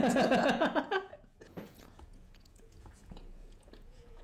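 A man laughing loudly for about the first second, then quieter eating noises: soft chewing and small clicks of a wooden fork in a paper cup.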